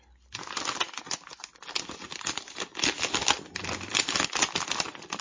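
Metallised anti-static plastic bag crinkling and crackling as it is handled, starting about half a second in.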